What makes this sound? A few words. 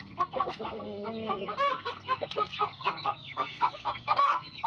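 chicken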